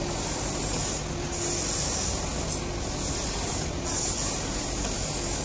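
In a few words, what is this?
workshop ambience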